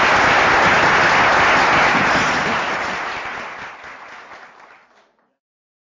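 Audience applauding, a dense crowd of clapping that fades away from about two and a half seconds in.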